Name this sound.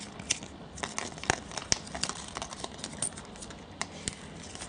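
plastic bag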